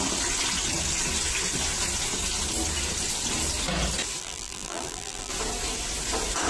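Sliced onions sizzling in hot oil in an aluminium pressure cooker, just added and starting to fry: a steady hiss with a few sharp clicks of a steel spoon against the pot as they are stirred.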